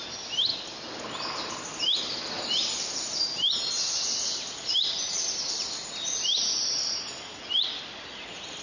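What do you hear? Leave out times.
Birds chirping and singing.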